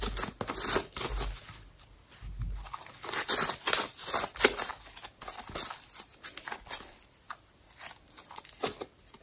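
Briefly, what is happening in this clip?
Hands pressing, squeezing and mixing homemade slime: irregular sticky crackling clicks.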